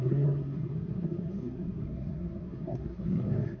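2024 Ford Mustang idling, a low steady rumble heard inside the cabin.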